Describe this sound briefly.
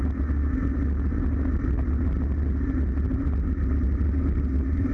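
Steady, loud wind roar and low rumble on a bicycle-mounted camera's microphone during a fast road-bike descent, mixed with road noise from the tyres on asphalt.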